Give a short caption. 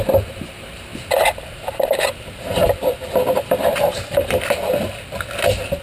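A glued plywood strip being pried off a plywood panel with a screwdriver: irregular sharp cracks and knocks with creaking and scraping as the glue joint breaks loose.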